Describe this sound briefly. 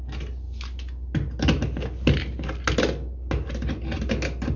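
Clicks and light metallic clinks from a screwdriver being handled and turned on the terminal screws of an electric range's terminal block.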